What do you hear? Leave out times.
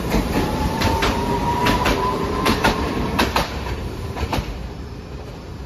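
Hiroden streetcar pulling past at close range: its traction motors whine, rising steadily in pitch as it gathers speed, over a low rumble. A run of sharp clacks comes as the wheels cross rail joints and points.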